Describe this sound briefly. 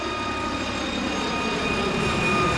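MD 902 Explorer twin-turbine NOTAR helicopter lifting off and flying toward and past: steady high turbine whine over rotor noise.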